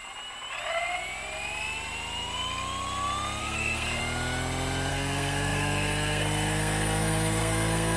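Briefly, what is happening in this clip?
Combat robot's spinning weapon running up.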